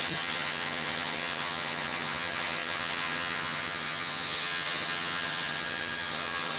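Container freight train's wagons rolling past: a steady rushing noise of wheels on rail. A thin, steady high squeal comes in about four and a half seconds in.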